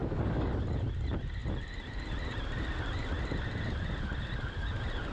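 Wind buffeting the microphone and surf washing over the rocks. From about one and a half seconds in, a steady high whine joins from the Adrenalin Bluesurf 9000 spinning reel as the fish is brought in.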